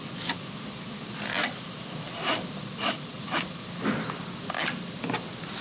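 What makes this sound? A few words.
knife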